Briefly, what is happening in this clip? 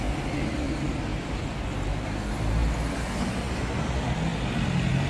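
City street traffic.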